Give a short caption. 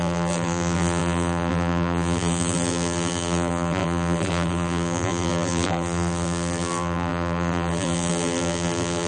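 John Deere 310SE backhoe's diesel engine running steadily under load, with a steady whine, as a homemade wedge splitter on its dipper arm is forced through an oak round. A few sharp cracks sound as the oak pops and splits.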